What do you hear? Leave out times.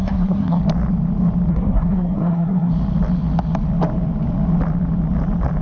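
Steady low rumble of wind buffeting the microphone and tyres running on asphalt while a road bicycle rides at speed, with a few faint clicks above it.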